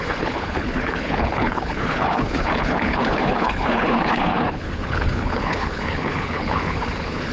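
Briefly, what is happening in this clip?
Mountain bike rolling fast down a steep dirt singletrack: tyres crunching over loose dirt, with wind rushing over the camera microphone.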